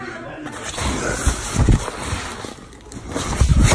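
Rustling and handling noise over a bunk's mattress and bedding, with one sharp thump about two seconds in and a few duller knocks near the end.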